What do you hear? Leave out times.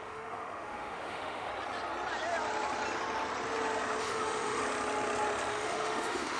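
Several farm tractors' diesel engines running under load as they pull harrows through dry soil, with people's voices heard over them at times.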